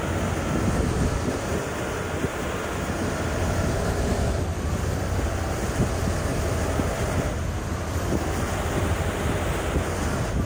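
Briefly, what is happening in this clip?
Diesel engine of heavy road-building machinery running steadily.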